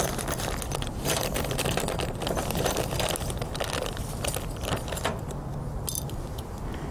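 Small metal bolts and washers clinking and rattling together inside a plastic parts bag as a hand picks through them, with a few sharper metallic clicks along the way.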